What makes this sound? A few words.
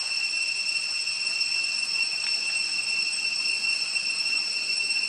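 insects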